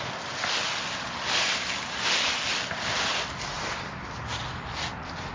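Footsteps through a thick layer of fallen dry leaves, a rustling crunch with each step at an easy walking pace.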